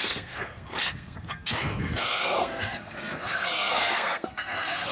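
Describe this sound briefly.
Steel shovels scraping and chopping packed ice on pavement.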